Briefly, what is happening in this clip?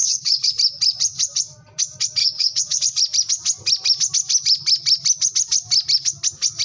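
Male brown-throated sunbird singing.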